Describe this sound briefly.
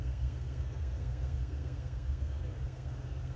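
Birchwood 22 river cruiser's engine running steadily at cruising speed, a constant low rumble heard from inside the cabin.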